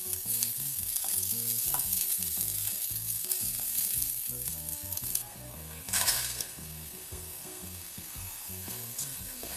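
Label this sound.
frying food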